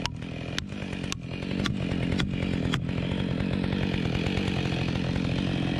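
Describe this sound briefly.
Chainsaw running hard, cutting wood.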